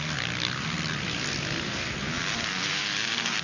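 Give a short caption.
Motocross bike engines running at race speed around a dirt track, their pitch rising and falling over and over as the riders open and close the throttle and shift gears. A few sharp clicks break in here and there.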